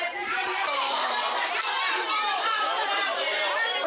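Crowd of spectators chattering, with several voices overlapping at once.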